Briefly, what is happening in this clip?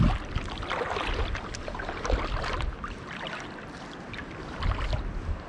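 Close clicks and rustles of a spinning rod and reel being handled, over a steady wash of stream water, with a couple of dull low knocks.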